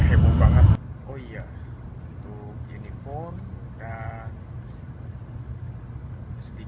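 Loud low rumble of a moving train heard inside the carriage, with a voice over it, cut off abruptly about half a second in. After that a much quieter steady hum of the carriage remains, with faint, scattered voice sounds.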